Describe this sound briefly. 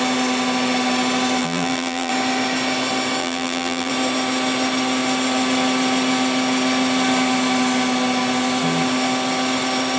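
Spindle of a Phlatprinter CNC mill running while its small end mill cuts a fibreglass sheet: a steady whine made of several constant tones over a cutting hiss.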